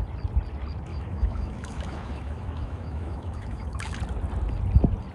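Lake water lapping and trickling, with wind rumbling unevenly on the microphone and a brief louder splash about three and a half seconds in.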